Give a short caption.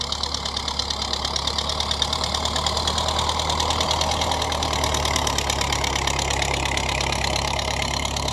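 Four-cylinder engine of a homemade tractor built from a 1927 Ford Model T, running steadily with an even firing beat as it pulls a walking plow through sod.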